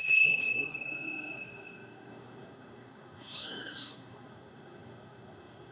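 Small altar bell struck at the elevation of the chalice, a bright ring of several high tones fading over about two seconds, with a lighter second strike just after. About three and a half seconds in, a brief faint high call rises and falls.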